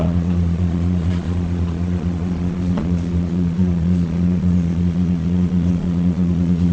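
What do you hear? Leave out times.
Steady low electric machine hum at a constant pitch.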